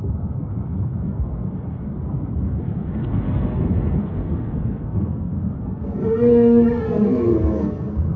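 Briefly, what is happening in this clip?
Whale calls over a steady rushing background.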